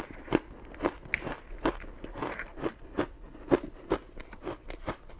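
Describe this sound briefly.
Close-miked crunching and chewing of powdery ice dusted with matcha powder, a dense run of irregular crunches bite after bite.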